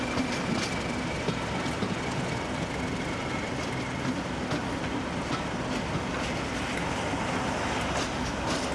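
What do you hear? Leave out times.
BR Class 37 diesel locomotive 37109 running with a train, its English Electric V12 engine heard from an open window of the coach behind. Wheels click over the rail joints, and a high turbocharger whistle slowly falls in pitch.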